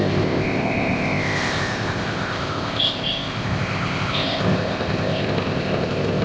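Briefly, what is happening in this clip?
Hero Karizma XMR 210's single-cylinder, liquid-cooled 210cc engine under way, its pitch climbing through each gear and dropping at each upshift several times, over wind and road noise. Even at high revs it sounds smooth and refined.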